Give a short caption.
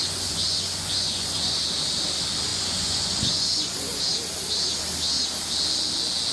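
A chorus of cicadas buzzing steadily.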